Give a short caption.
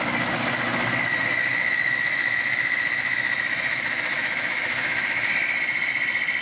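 Milling machine cutting a rotary-engine rotor housing: a steady machining whine from the spindle and cutter.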